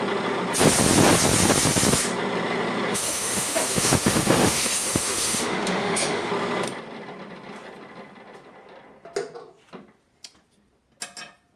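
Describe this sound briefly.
Drill press motor running steadily, with two long blasts from a compressed-air blow gun clearing the filing chips.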